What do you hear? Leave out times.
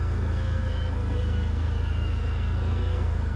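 ATV engine running steadily under way, its pitch drifting slowly up and down with the throttle.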